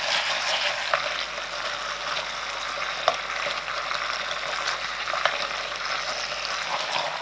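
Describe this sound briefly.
Pork rib pieces sizzling as they fry in oil in an enamelled cast-iron pot, with a wooden spatula clicking and scraping against the pot as they are stirred.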